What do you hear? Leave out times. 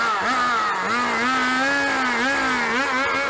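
Gasoline two-stroke chainsaw running at full throttle as it carves a hollow into a wooden log, its pitch wavering as the chain bites.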